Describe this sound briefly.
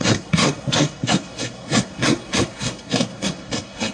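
Scales being scraped off a gutted rainbow trout.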